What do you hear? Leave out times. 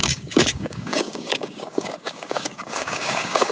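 Handling noise: a run of sharp clicks and taps with scraping.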